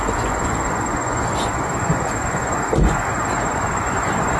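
A car door shutting: one heavy thud about three seconds in, over a steady quiet outdoor background.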